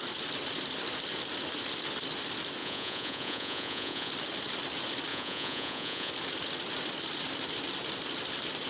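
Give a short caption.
Heavy rain pouring onto a corrugated metal roof: a loud, steady hiss.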